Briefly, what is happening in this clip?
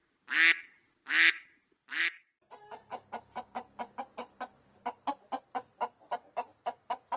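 Domestic fowl calling.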